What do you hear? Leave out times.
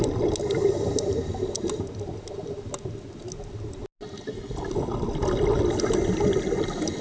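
Muffled underwater noise from a camera in its housing.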